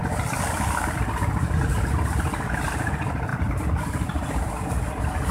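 Wind buffeting the microphone: an uneven, gusting low rumble with a fainter hiss above it.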